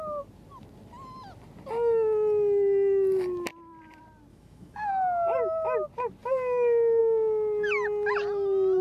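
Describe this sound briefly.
Siberian husky puppy howling: a series of long howls that each slide slowly downward in pitch, with short yips between them.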